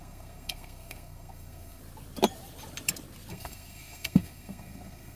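Steady low vehicle rumble, with a few sharp clicks and knocks scattered through it.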